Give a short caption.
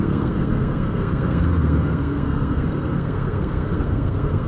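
Yamaha Vixion single-cylinder four-stroke motorcycle engine running under way.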